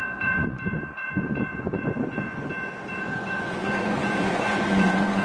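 An approaching GE ES44AC diesel locomotive leading a train, its engine and wheels a rumble that grows louder, with a low steady drone coming in past halfway. Over it a warning bell dings about three times a second.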